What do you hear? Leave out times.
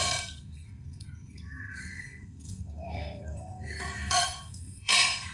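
A metal spoon drizzling tempering over khandvi rolls in a ceramic bowl: a few soft scrapes.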